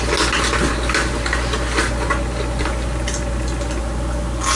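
A plastic snack bag crinkling and crackling in the hands: a string of sharp crackles over the first two seconds, then only a few faint ticks.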